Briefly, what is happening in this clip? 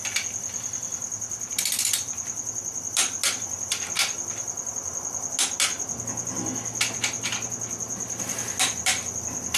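Torque wrench on the main bearing cap bolts of a Ford 302 V8, set to 30 for the first tightening step.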